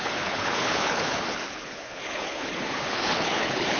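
Ocean surf washing onto a sandy beach, easing off about halfway through and then building again.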